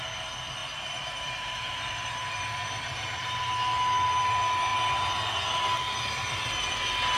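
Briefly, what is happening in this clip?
Model train of red double-deck coaches running past on a layout.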